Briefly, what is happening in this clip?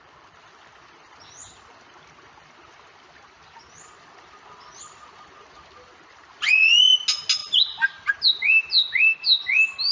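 Bali myna calling: a few faint chirps.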